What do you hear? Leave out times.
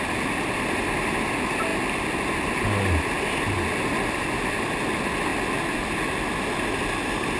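Whitewater rapid rushing steadily, heard from a kayak sitting in the current.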